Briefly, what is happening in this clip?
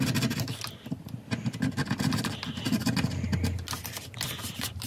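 Small tool scratching the gold coating off card-sized scratch-off cards, in runs of quick scraping strokes broken by short pauses.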